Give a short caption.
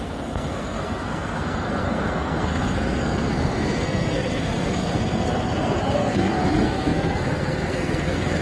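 Roadside traffic noise: vehicles passing and engines running, with voices of bystanders in the background and a short horn toot.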